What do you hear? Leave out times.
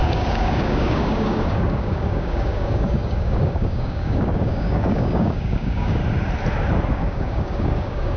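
Wind rushing over the microphone during a city bicycle ride, a steady low rumble with traffic running underneath and a few faint ticks.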